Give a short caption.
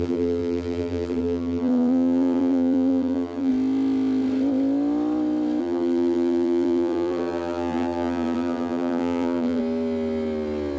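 Sportbike engine running hard at high revs.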